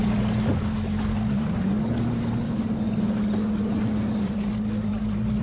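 Motorboat engine running steadily under a hiss of wind and water, its pitch rising briefly about two seconds in.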